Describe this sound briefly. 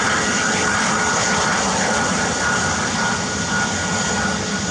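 Airbus A321neo's CFM LEAP-1A turbofan engines running at taxi power: a steady jet whine with a constant high tone over the engine noise.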